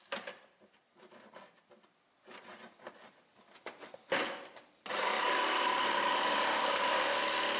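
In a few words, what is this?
jigsaw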